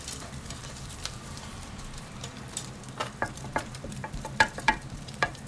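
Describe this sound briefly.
Egg pancake batter sizzling as it fries on a hot griddle.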